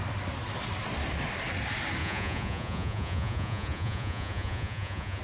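Wind buffeting a handheld phone's microphone as a low, fluttering rumble, with steady road traffic noise behind it.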